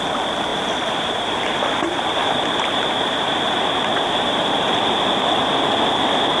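River water rushing steadily past a raft, slowly growing louder, with a steady high-pitched hum over it and a single click about one and a half seconds in.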